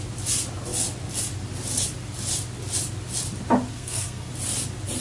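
Leningrad-1 T-shaped safety razor scraping through lathered stubble in short strokes, about two a second, a dozen in all, each a brief faint rasp.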